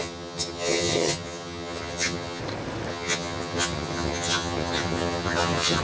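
A person chewing a mouthful of noodles, with scattered small clicks and mouth noises.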